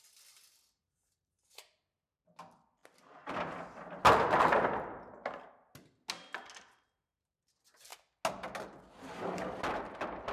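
Long rough-sawn white oak boards being pulled from a lumber stack, sliding and scraping over the boards beneath and knocking against them. The loudest is a sharp wooden clunk about four seconds in, and a long scraping slide comes near the end.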